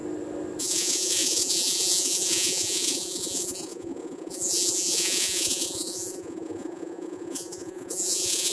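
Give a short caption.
Sparks from a small kacher-driven Tesla coil jumping from its tin-can top to a grounded screwdriver tip, a hiss that comes and goes in bursts.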